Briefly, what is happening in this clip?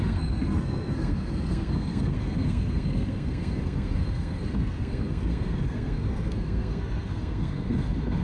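Freight train cars rolling past, with a steady rumble of steel wheels on the rails.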